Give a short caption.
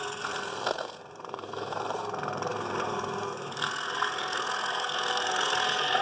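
Scroll saw running with its blade cutting through a thin wooden board, as the piece is spun and the blade backed into a sharp corner.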